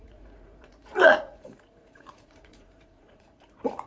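A man gags once, a short loud retching grunt of disgust about a second in, over faint wet mouth clicks as he spits out a mouthful of sprouts. A brief vocal sound comes just before the end.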